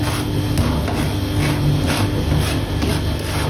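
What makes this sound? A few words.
scraper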